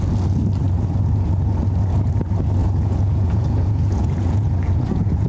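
A sailing yacht's auxiliary engine running with a steady low drone as the boat motors among floating ice.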